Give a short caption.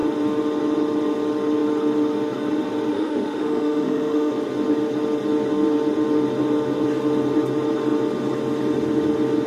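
Steady electrical hum of a running appliance, several held tones that do not change.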